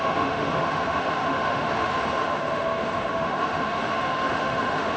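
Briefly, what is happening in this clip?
E6 series Shinkansen car rolling slowly along factory track: a steady rolling noise with sustained high squealing tones.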